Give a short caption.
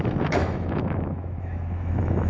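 2016 Chevrolet Corvette Stingray's 6.2-litre V8 idling with a steady low hum, with wind buffeting the microphone.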